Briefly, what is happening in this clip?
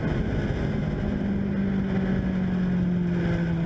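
INEX Legend race car's Yamaha four-cylinder motorcycle engine running at racing speed, heard on board the car with wind and tyre noise.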